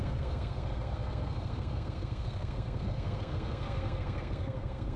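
A vehicle's engine running steadily while on the move along a road, under a heavy low rumble, with a faint steady hum over it.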